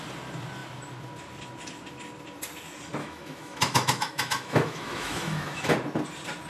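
Hand tools and stainless steel tube parts clinking and knocking on a workbench: a quick run of about six metallic clicks about three and a half seconds in, then two sharper knocks, over a steady low background hum.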